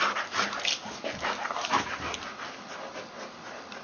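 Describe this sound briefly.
Two Labrador Retrievers play-fighting, their wrestling on the carpet full of quick scuffles, snaps and clicks. The sound eases off briefly near the three-quarter mark before picking up again.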